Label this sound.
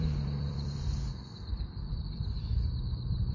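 engine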